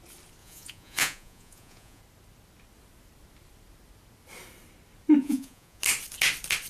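Sharp clicks or taps, as of objects being handled: a single one about a second in, then a quick run of them near the end, about four a second.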